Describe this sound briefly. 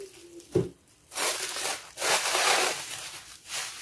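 Plastic bubble wrap crinkling and rustling in uneven bursts as hands turn and squeeze a wrapped parcel.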